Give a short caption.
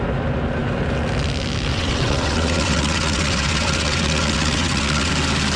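Tractor's diesel engine running steadily at working speed, driving a PTO stump grinder.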